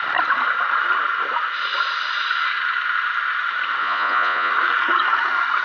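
Underwater noise picked up through a camera's housing on a scuba dive: a steady hiss with faint bubbling and crackle, and a sharp click about half a second in and another near the end.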